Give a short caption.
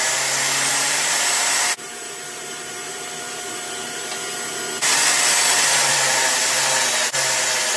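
Jobsite table saw ripping pallet-wood boards into narrow strips.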